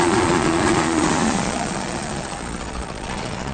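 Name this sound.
engine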